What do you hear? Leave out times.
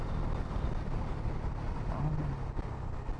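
Motorcycle riding noise: wind buffeting the microphone over the running engine of a Bajaj Dominar 400 at road speed, a dense, steady low rumble.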